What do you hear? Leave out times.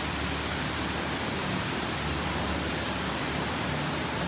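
D&S IQ Express ST automatic car wash machine running: a loud, steady rush of spray or air with a faint low hum underneath.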